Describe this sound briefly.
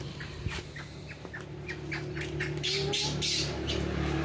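Baby macaques screeching in short, shrill bursts, in a couple of clusters, as they protest being bathed.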